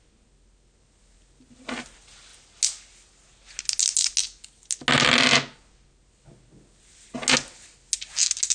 Rolling Single and Dual 20-Sided Dice
Rolling a single twenty-sided plastic die on a wooden desk, followed by two dice being shaken and rolled together on the same desk. Recorded with a Zoom h6.
20-sided, Dice, Polyhedral, d20, die, roll, rolling